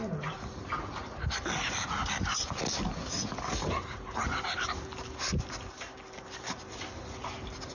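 Pugs panting and sniffing close up at a person's hand, a run of short, irregular breathy strokes through the middle of the clip, with a thump about five seconds in.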